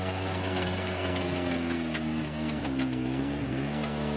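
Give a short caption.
Dune buggy engine running steadily at speed, heard from inside the cockpit.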